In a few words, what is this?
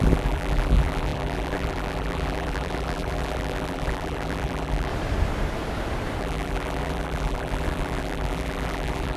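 wind noise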